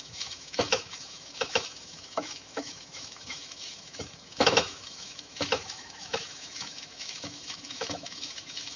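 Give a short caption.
Wooden spatula stirring and scraping minced meat around a nonstick frying pan, with irregular taps against the pan.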